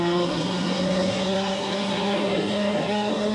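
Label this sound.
diesel truck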